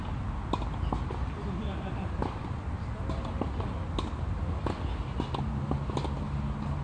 Sound from tennis court - binaural recordind
Łódź, Poland, 1 August 2017